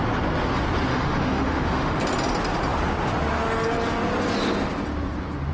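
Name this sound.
traffic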